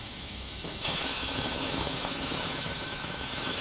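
SENFENG fiber laser cutting steel plate: the cutting head's assist gas hisses steadily, then gets louder about a second in as the cut begins, joined by a thin steady whine.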